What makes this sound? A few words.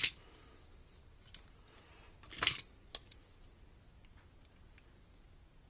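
hand tools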